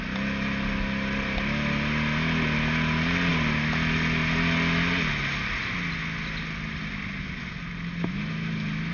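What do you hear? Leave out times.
Stock field car's engine heard from inside the open cockpit while it is driven, the engine note rising and falling as the driver gets on and off the throttle.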